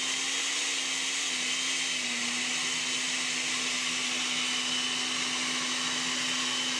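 Countertop blender running, churning a thick mix of ham, bread, peaches and milk; its motor pitch wavers slightly in the first two seconds, then holds steady. It is switched off right at the end, the motor pitch starting to fall as it winds down.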